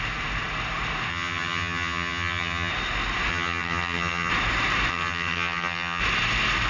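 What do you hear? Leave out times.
Suzuki Katana 750 inline-four motorcycle engine running at road speed under steady wind rush over the helmet-mounted microphone.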